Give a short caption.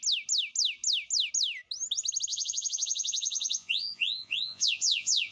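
Canary singing long, fast trilled rolls.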